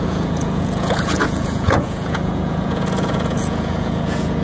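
Boat motor running steadily, a low even drone, with a few light clicks and one sharp knock about two seconds in.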